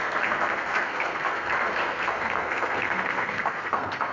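Audience applauding, a dense patter of many hands clapping that tapers off near the end.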